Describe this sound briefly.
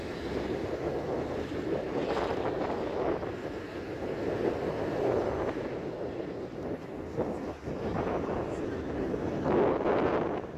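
Road and wind noise heard from inside a moving vehicle on the highway, with wind buffeting the microphone.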